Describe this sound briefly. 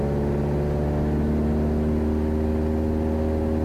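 Cessna 172's piston engine held at idle during a simulated engine failure, the propeller turning over in a steady, even drone heard inside the cabin.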